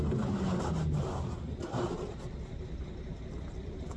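Ready-mix concrete truck's diesel engine running, loud at first and dropping away about a second in, leaving lower background noise with a clunk about two seconds in as wet concrete is dumped from a wheelbarrow.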